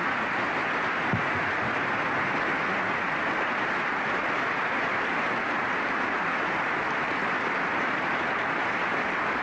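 A large audience applauding steadily, a dense, even clapping with no break.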